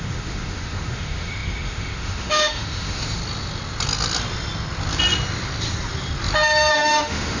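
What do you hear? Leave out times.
Road traffic over a steady low rumble.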